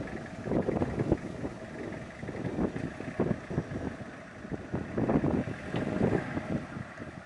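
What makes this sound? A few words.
vehicle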